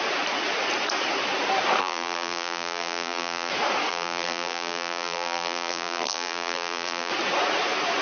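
Steady hiss of outdoor forest ambience, broken by a few sharp clicks or snaps, the loudest about six seconds in, and a short rustle a little over one and a half seconds in.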